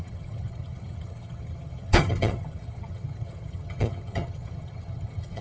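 Metal cookware knocking against a large stovetop pot: one sharp clank about two seconds in that rings briefly, then two lighter knocks around four seconds, over a steady low rumble from the steaming pot on the stove.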